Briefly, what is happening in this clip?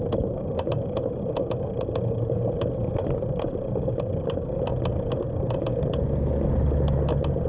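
A bicycle rolling on asphalt, heard from a bike-mounted camera.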